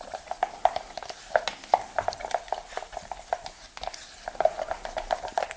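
Wooden stir stick quickly mixing two-part polyurethane foam (Part A just added to Part B) in a plastic mixing cup: rapid, faint scraping and ticking against the cup walls, with a short lull about two and a half seconds in. The mixing is fast because the foam starts reacting as soon as Part A goes in.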